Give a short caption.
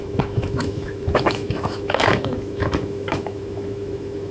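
Hard plastic Play-Doh toy pieces being handled and pressed together, giving irregular clicks and knocks.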